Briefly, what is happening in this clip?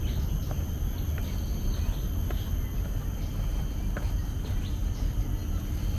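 Outdoor ambience of a tropical hillside park: a steady low rumble under a constant high insect drone.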